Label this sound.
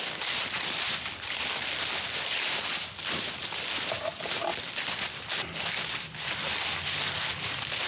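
footsteps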